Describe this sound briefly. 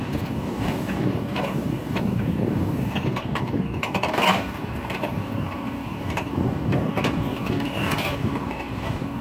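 Cat 428F backhoe loader digging. Its diesel engine runs steadily while the bucket scrapes and crushes through soil and broken rubble, with several sharp knocks and cracks where the bucket strikes stones.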